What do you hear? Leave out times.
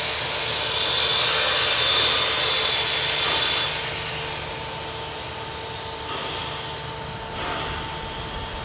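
Hudson steam locomotive R707 hissing steam over a low rumble, with a faint steady hum.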